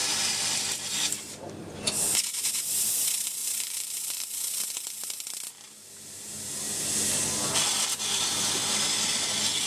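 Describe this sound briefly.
Fiber laser cutting 10 mm carbon steel plate: a loud hissing rush from the cutting head's jet.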